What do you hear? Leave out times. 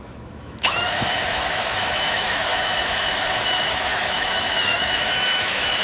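Cordless drill spinning bolts out of the front of an LS V8 engine block, its motor whining steadily in five long runs with short stops between them.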